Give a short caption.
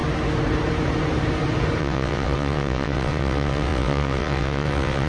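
Cabin noise of a fifth-generation Honda Prelude cruising at motorway speed: a steady engine drone under low road and tyre rumble.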